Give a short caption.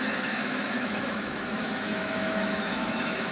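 Ton Öz 120 meat and bone band saw running steadily, its blade cutting through bone-in meat as pieces are pushed through.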